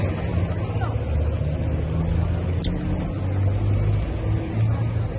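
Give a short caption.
City street traffic: a steady low rumble of passing car and motorbike engines.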